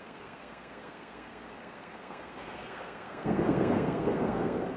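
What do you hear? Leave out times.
Steady rain.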